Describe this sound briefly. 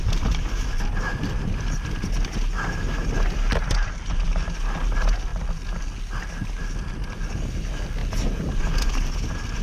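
Mountain bike ridden fast down dirt singletrack, heard from a camera on the rider: wind rushing over the microphone, tyres rolling on dirt and leaf litter, and the bike rattling over bumps.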